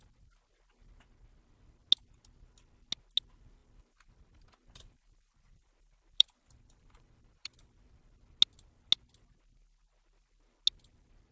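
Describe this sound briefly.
Computer mouse buttons clicking at irregular intervals, some as single clicks and some as quick pairs, over a faint low hum.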